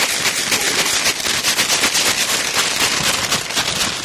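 A paper bag of French fries and red pepper seasoning being shaken hard (McDonald's Japan Shaka Shaka fries): a loud, fast, continuous paper rattle, noisy.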